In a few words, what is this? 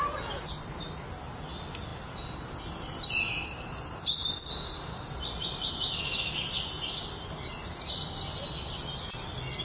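bird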